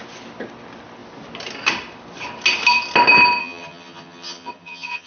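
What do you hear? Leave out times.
Metal tools and parts clinking against the Jeep's front wheel hub and knuckle.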